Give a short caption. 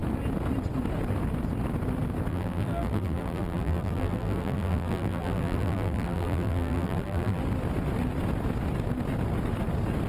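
Steady rush of air streaming over a glider's closed canopy in flight, heard from inside the cockpit.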